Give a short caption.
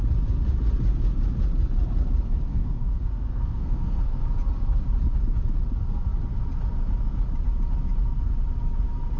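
Low, steady rumble inside a motorhome's cab as it creeps over the ridged steel vehicle deck of a roll-on/roll-off ferry, the engine running and the body jolting over the deck's ridges.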